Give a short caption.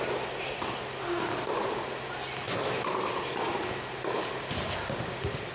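A tennis rally on an indoor court.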